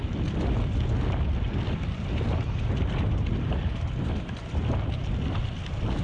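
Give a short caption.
Wind buffeting the microphone of a camera on a moving bicycle, a steady loud rush. Under it the tyres of a cyclocross bike rumble over a gravel trail covered in leaves, with frequent small knocks and rattles from the bumps.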